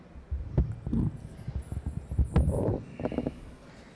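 Handling noise from a podium microphone being adjusted on its stand: a run of uneven thumps, knocks and rubbing picked up by the mic itself, starting about half a second in.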